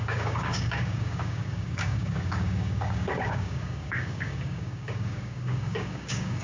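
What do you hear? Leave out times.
Scattered small clicks and soft rustles of close-up handling, as gloved fingers press cotton pads and a lancet works at the skin during acne extraction.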